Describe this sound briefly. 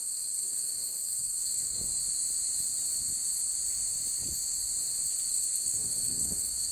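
A steady, high-pitched chorus of summer insects shrilling without pause.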